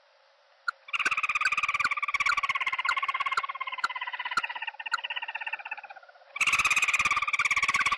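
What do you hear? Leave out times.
Bird-trapping lure recording of the call sold as the common emerald dove's "chằng nghịch" call.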